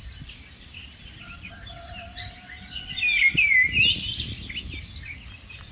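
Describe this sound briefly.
Rufous-tailed scrub robin singing.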